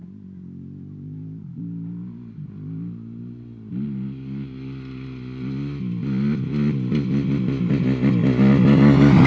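Yamaha YZF four-stroke motocross bike approaching up a slope, its engine revving up and down and growing steadily louder. It is loudest just before the end as it comes up close.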